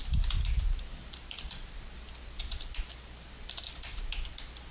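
Typing on a computer keyboard: irregular keystroke clicks in short runs with pauses, as a terminal command is keyed in.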